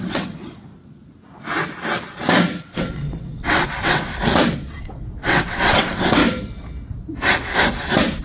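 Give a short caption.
Kitchen knife sawing back and forth through partly frozen pork on a wooden cutting board.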